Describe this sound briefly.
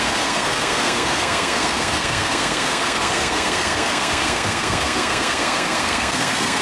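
Waterfalls running.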